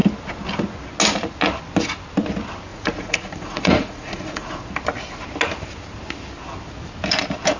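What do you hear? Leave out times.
Plastic Lego bricks clicking and tapping as they are handled and pressed together: scattered, irregular clicks.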